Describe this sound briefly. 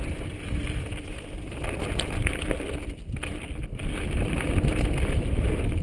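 Mountain bike speeding down a loose gravel and rock trail: wind rushing over the bike-mounted camera's microphone, with the rumble and rattle of the tyres and frame over stones.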